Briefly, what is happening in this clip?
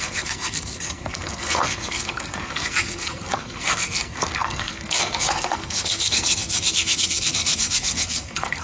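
Steel-wool scouring pad scrubbing a metal telescope tube in soapy water: rapid, steady rubbing strokes.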